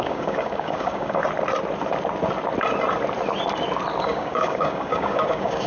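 Pot of curry broth at a rolling boil, bubbling steadily with many small pops.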